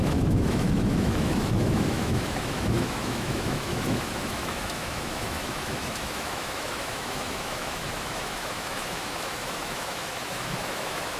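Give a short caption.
A thunderstorm.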